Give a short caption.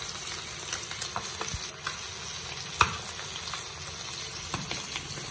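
Fish steaks shallow-frying in hot oil in a pan.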